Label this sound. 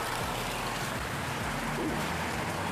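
ambient noise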